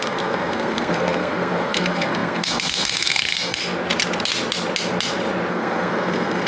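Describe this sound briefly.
Hard plastic clicking, tapping and rubbing as a Robots in Disguise Optimus Prime action figure is handled and its joints are worked.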